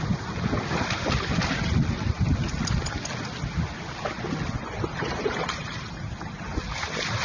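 Shallow water splashing and sloshing as two dogs wade and swim through it, with wind rumbling on the microphone.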